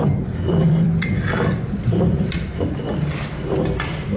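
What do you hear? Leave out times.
Stone pestle grinding and rubbing in a heavy stone mortar while a metal spatula scrapes the stone and clinks against it, with repeated short strokes at irregular spacing. This is mercury being ground into a grey paste during its purification (parada shodhana).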